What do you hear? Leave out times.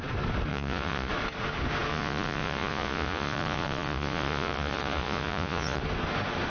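Loud, steady industrial machinery din of a steel plant's continuous casting machine, a constant noise with a low hum running under it.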